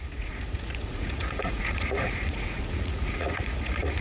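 Canoe being paddled on calm water: scattered splashes and light knocks of the paddle, the loudest near the end, over a low wind rumble on the microphone.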